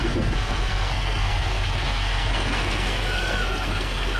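Water pouring and trickling out of a flooded car's open door and sills, splashing steadily into the lake water below.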